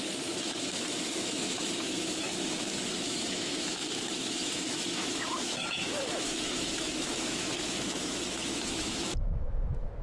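Food frying in a pan on a gas camping stove, a steady sizzle, with a sharp metallic clink about five and a half seconds in. The sizzle cuts off suddenly near the end, giving way to wind rumbling on the microphone.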